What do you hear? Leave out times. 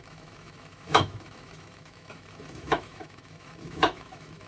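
Kitchen knife cutting broccoli florets on a wooden cutting board.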